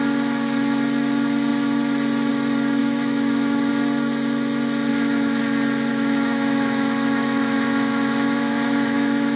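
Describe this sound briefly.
Camera drone's motors and propellers running with a steady, even whine made of several constant tones.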